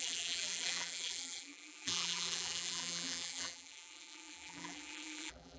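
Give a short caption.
Handheld rotary tool with an abrasive cut-off wheel grinding through the metal at the hinge of a cast-iron charcoal iron's lid. It starts suddenly: a steady motor whine under a harsh grinding hiss, in three loud stretches with brief pauses, the pitch wavering as the wheel bites.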